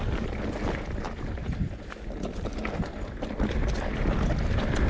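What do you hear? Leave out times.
Mountain bike riding down a dirt trail: wind rushing over the microphone, with tyre noise and many sharp clacks and rattles as the bike jolts over bumps.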